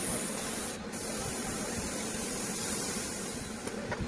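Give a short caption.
Compressed-air spray gun hissing.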